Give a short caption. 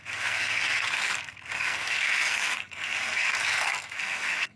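Snail shells clattering against each other and the steel bowl, with water sloshing, as a hand stirs and scrubs a bowlful of live snails in four long strokes. A short pause.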